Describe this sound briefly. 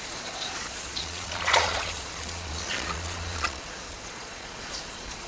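Eurasian otters swimming and diving at a lake's surface: water sloshing and trickling, broken by many small splashes and drips.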